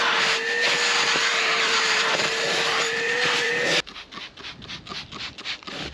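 Milwaukee M18 FUEL cordless wet/dry vacuum running steadily with a steady whine, sucking debris and old sealant out of the vent opening, then cut off suddenly about four seconds in. After it stops, quick rhythmic rubbing strokes, about five a second, as the opening is wiped down with a rag.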